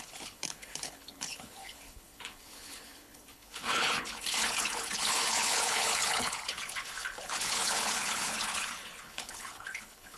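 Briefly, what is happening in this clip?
Wet goose feathers squeezed and pressed by hand on a wire-mesh sieve, water squelching and running off them in spells.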